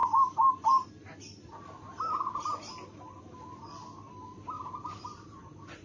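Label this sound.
zebra dove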